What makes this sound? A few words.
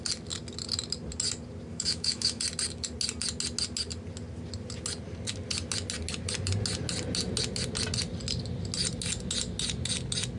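knife chopping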